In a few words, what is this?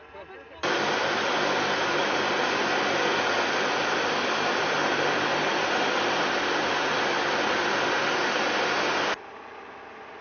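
machine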